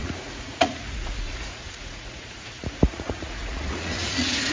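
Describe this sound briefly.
Jeep Wrangler crawling up a rutted dirt trail in four-wheel low, its engine a low, distant rumble.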